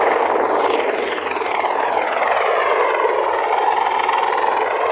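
CH-53E Super Stallion heavy-lift helicopter, with three turbine engines, running at lift-off power as it rises and climbs away: a loud, steady rotor and engine noise whose tone slowly sweeps and wavers.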